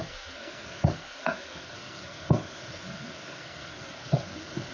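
Several short, dull knocks at irregular intervals, about six in five seconds, over faint steady hiss.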